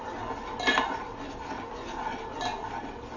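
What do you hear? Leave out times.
Metal spoon stirring liquid in an aluminium pot, scraping and clinking against the sides in two spells after a quiet start.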